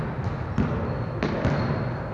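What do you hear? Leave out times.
Basketballs bouncing on a gym court, several players dribbling out of step, so the thuds come at irregular intervals and echo in the large hall. Short high squeaks come and go between the bounces.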